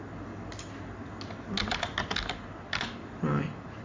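Computer keyboard keys being typed in a few short bursts of keystrokes, with one sharper single click about three seconds in.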